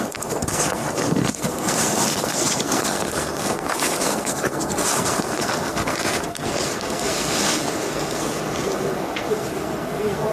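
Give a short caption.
Interior of a Mercedes-Benz Citaro C2 articulated natural-gas (NGT) bus: a steady engine hum.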